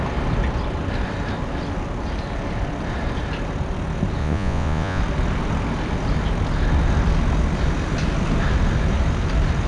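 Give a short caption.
Steady low rumble of wind and road noise on a helmet-mounted action camera's microphone while riding a bicycle on city streets.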